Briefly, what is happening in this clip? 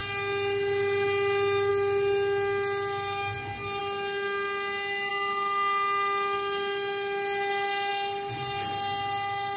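CNC router spindle running at high speed with a steady high-pitched whine while its bit engraves a wood board. Fainter rising and falling whirs come from the axis motors as the gantry moves.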